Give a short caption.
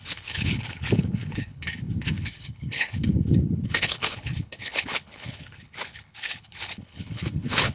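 Steel shovels scraping and chopping into rocky, sandy soil, with stones grating and clinking against the blades in an irregular run of scrapes and crunches.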